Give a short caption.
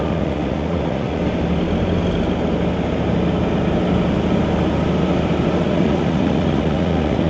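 Dump truck's diesel engine running steadily while its tipper bed is raised to dump a load of earth, slightly louder as it goes.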